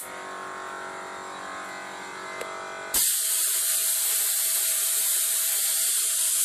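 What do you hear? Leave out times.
Paint spray gun hissing steadily as it sprays a fine mist.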